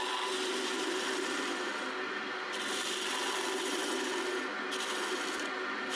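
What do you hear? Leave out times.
Wood lathe spinning a small wooden top while a turning gouge cuts it, the shavings hissing off in several passes with short breaks between.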